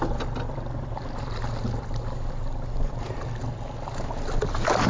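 Outboard motor idling steadily, under a wash of wind and sea noise. A louder burst of noise comes near the end.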